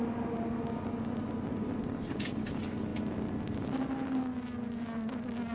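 Nissan Z GT500 race car's turbocharged 2.0-litre four-cylinder engine running hard, heard through the onboard cockpit camera. The engine note holds steady, then drifts slightly lower in pitch in the second half, with a few faint sharp clicks.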